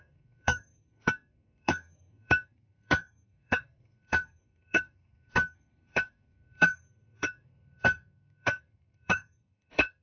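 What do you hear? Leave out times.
Hand hammer blows ringing on an anvil while forging a khukri blade.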